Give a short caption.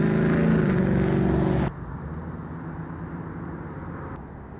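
Detroit Diesel 8V71 two-stroke V8 diesel with its blower, idling steadily.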